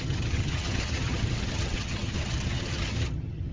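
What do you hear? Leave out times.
Steady noise of a car driving in heavy rain, heard from inside the cabin: a low road and engine rumble that swells and eases, under the hiss of rain and wet tyres.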